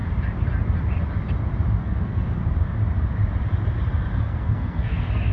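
Low, gusting rumble of wind buffeting the microphone, with a brief higher-pitched sound joining in near the end.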